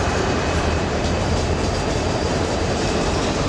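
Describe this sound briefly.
Freight train cars rolling past, a steady rumble of steel wheels on rail with the clack of wheels over rail joints.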